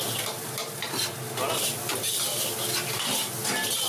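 A metal ladle stirs and tosses rice with peas in a hot black wok, scraping and clicking against the pan as the rice sizzles.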